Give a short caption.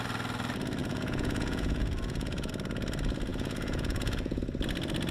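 Single-cylinder diesel engine of a Kubota two-wheel walking tractor, running steadily under load with a knocking chug as it hauls a loaded trailer through mud.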